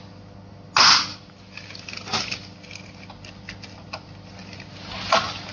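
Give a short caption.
Fiber laser cutting machine switched on for a test.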